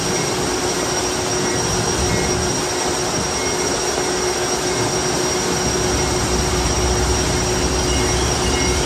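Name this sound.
train horn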